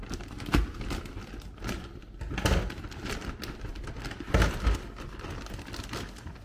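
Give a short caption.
Plastic bag of frozen calamari rings crinkling and rustling as it is handled, in irregular crackling spurts with a few sharp clicks.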